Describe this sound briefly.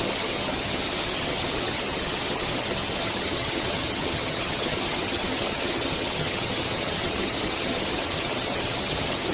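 Waterfall rushing steadily: an even, unbroken wash of water noise with a constant high-pitched hiss over it.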